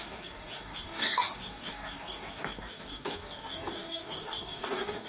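A few sharp clicks and knocks from handling a metal tin of pig-feed pellets, then a rustling rattle near the end as a hand scoops the pellets. Behind it runs a high, regular chirping, several a second, that becomes one continuous trill about two-thirds of the way in.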